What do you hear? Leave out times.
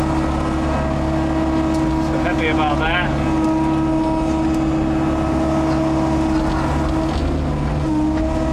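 Hitachi hydraulic excavator's diesel engine running steadily, heard from inside the cab while it digs mud, its note dipping briefly a few times as the hydraulics take load.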